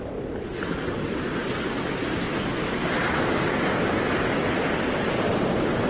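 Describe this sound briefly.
Ocean water noise.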